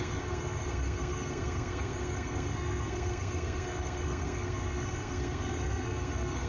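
A steady low rumbling drone with a faint constant hum over it, unchanging throughout.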